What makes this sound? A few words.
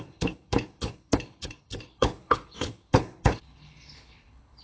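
mortar and pestle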